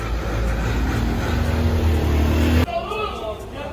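Street traffic with motor scooters passing close, a low engine drone growing louder, cut off suddenly about three seconds in. After the cut, voices and chatter in a covered market hall.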